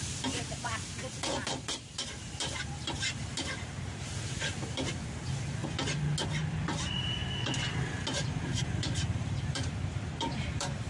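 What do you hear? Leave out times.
Metal spatula scraping and clanking against a wok as noodles, cabbage and greens are stir-fried, over a steady sizzle. The clanks come irregularly.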